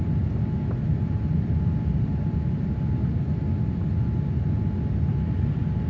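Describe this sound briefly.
Jet airliner cabin noise in flight: a steady low rumble, with a faint steady whine running through it.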